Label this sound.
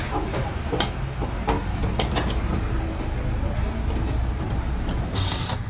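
switchboard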